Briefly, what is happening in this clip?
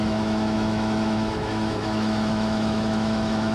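Peugeot 103 moped's two-stroke single-cylinder engine running at steady high revs under way, with a few brief dips in the engine note.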